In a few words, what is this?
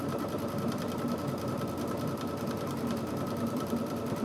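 sewing machine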